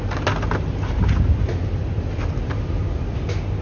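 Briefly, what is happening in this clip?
Handling noise: scattered light clicks and rustles as carded toy packs on the rack and the phone are handled, over a steady low rumble.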